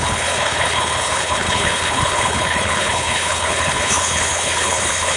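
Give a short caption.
A KiHa 40-series diesel railcar's engine idling at a standstill, a steady low hum.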